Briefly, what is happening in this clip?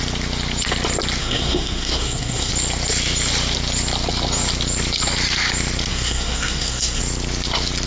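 Red deer moving about in a forest mud wallow.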